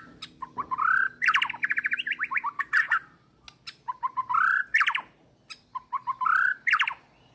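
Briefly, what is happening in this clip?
White-rumped shama (murai batu) singing loudly: a long, varied run of rapid whistles, trills and chattering phrases.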